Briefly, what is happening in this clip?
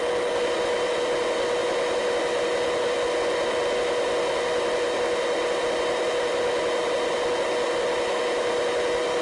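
Helicopter in flight, heard from inside the cabin: a loud, unchanging drone with a steady whine held at several fixed pitches.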